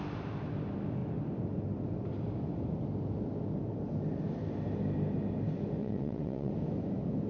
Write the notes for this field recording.
Roma, Basilica Sanctae Mariae supra Minervam. Roma, Basilica of Saint Mary Above Minerva. WLD - world listening day